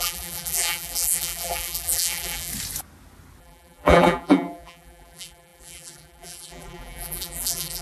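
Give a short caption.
Utensils clinking against a stainless steel mixing bowl as noodles are tossed with sauce.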